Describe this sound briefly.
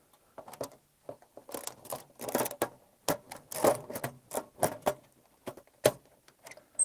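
Sheet-metal stovepipe being fitted and worked onto a small tent wood stove's flue collar: irregular metallic clinks, scrapes and knocks as the pipe and its clamp are handled.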